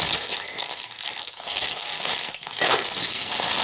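Plastic packaging crinkling and rustling as it is handled and pulled open, with one louder crackle near three seconds in.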